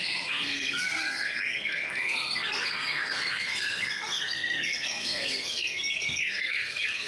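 White-rumped shamas singing loudly at once in their cages: a dense, unbroken stream of overlapping whistles, chirps and rapid trills.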